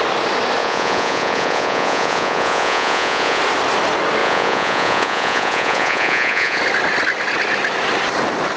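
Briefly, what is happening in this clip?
Racing kart engine running flat out in a race heat, its pitch rising and falling through the corners over a steady noisy rush.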